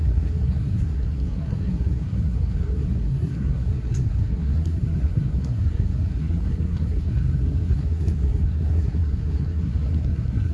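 Airliner cabin noise heard from a window seat while the plane is on the ground: a steady low rumble with a faint steady whine over it.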